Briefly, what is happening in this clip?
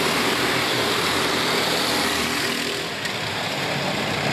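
Several racing kart engines running hard as a pack of karts races around the track, the engine note rising and falling as they pass.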